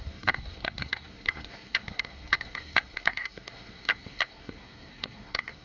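Camera wrist strap tapping against the camcorder's body, a quick irregular run of sharp clicks, two to three a second, thinning out near the end, over a low rumble of wind on the microphone.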